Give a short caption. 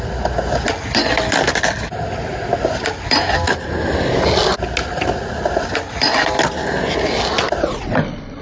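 Skateboard at a concrete skatepark: urethane wheels rolling, with a string of sharp cracks and clacks from the tail popping, the trucks grinding and sliding on a metal flat bar, and the board landing on concrete, over many attempts.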